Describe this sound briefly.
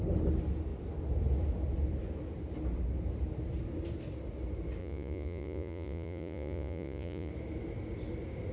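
MTR SP1900 electric train heard from inside the carriage, with a heavy rumble as it runs.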